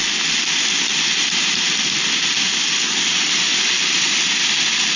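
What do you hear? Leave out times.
Steak and diced vegetables sizzling in a frying pan on a propane camp stove, with the tongs now and then clicking against the pan.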